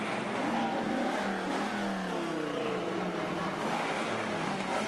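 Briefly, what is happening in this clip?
Cars driving slowly past one after another, their engines rising and falling in pitch as they accelerate.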